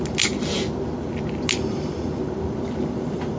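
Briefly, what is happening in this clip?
Cooked shrimp shells being peeled and cracked by hand.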